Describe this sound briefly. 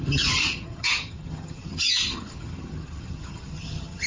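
Indian ringneck parakeets squawking.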